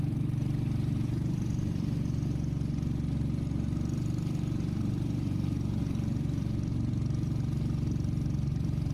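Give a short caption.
A small wooden river boat's motor runs steadily while the boat is under way.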